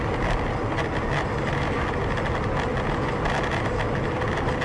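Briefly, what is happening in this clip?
Loud, steady noise of a moving car, engine and road rumble with a rushing hiss over it, as picked up by an in-car dash camera.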